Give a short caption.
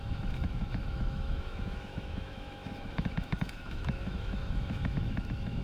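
Honda Ruckus scooter's 49 cc single-cylinder four-stroke engine running steadily, with wind buffeting the microphone.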